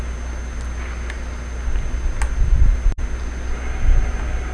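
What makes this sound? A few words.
computer mouse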